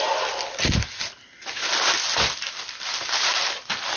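Plastic wrapping of a diamond painting kit rustling and crinkling as it is handled and opened, with a sharp knock about a second in and a softer one a second and a half later.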